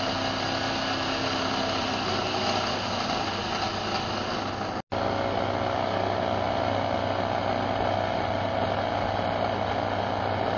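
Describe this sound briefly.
Lathe running steadily while turning a piece of chalk.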